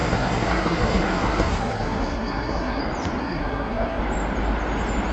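Steady outdoor background of wind on the microphone, a low rumble under an even hiss, with a bird giving a few brief high-pitched chirps in the middle.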